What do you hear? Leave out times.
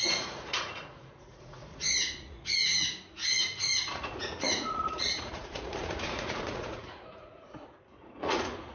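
Caged parrots giving repeated short, harsh squawks, many in quick series.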